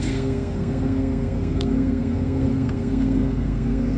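Steady mechanical hum of supermarket freezer cabinets and ventilation, with a couple of held low tones over a rumble. There is one faint tick a little under two seconds in.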